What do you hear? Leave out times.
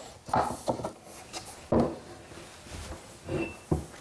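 Steel pipe clamps being set and tightened across a glued-up wooden door frame on a workbench: clatter of clamp jaws and wood being handled.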